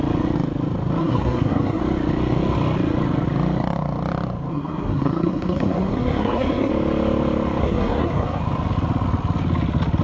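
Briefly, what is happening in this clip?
KTM 450 EXC-F's single-cylinder four-stroke engine, heard from on the bike as it is ridden, the revs rising and falling with the throttle. Now and then there is a knock or rattle from the bike going over bumps.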